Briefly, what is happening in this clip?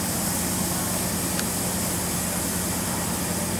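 Diesel-powered MARC commuter train standing at a station platform, its locomotive idling with a steady low drone and a constant hum.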